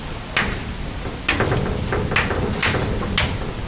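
Chalk tapping on a blackboard as it writes: about seven faint, sharp taps at uneven intervals.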